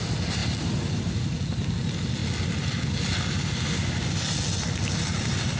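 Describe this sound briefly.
Pig's liver sizzling on a hot cooking rock: a steady hiss that swells now and then, with a few short clicks of a knife blade against the stone as the liver is cut.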